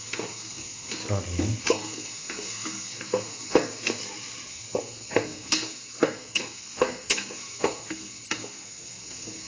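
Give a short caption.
Diced chayote sautéing in a metal pan: a steady sizzle, with frequent sharp clicks and scrapes as a spatula stirs the pieces against the pan.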